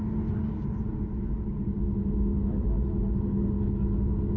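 Cabin noise inside a Boeing 737 MAX 8 taxiing: the CFM LEAP-1B jet engines run at taxi power with a steady low drone, growing slightly louder about two seconds in.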